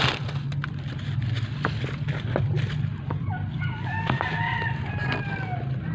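A rooster crowing, one long crow from about three seconds in that rises and then falls. Sharp clicks and knocks of plastic pipe fittings being handled, the loudest about four seconds in.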